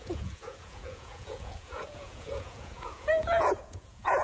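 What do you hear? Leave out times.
Several dogs playing close by.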